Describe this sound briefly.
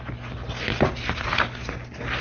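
A page of a paperback picture book being turned.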